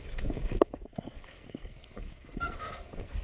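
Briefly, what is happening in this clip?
Mountain bike rolling over a rough dirt trail: irregular knocks and rattles from the frame and handlebar-mounted camera jolting over bumps and roots, over a low rumble.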